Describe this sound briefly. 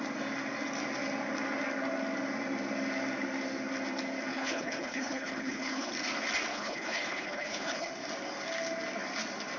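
A steady motor hum under a noisy background of voices.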